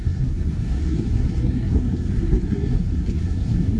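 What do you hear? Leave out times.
Wind noise on the microphone of a chest-mounted GoPro on a moving bicycle: a steady low rumble.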